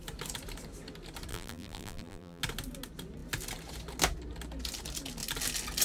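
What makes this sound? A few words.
foil wrapper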